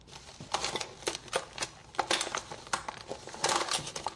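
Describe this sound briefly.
Stiff clear plastic clamshell packaging being torn and pulled open by hand.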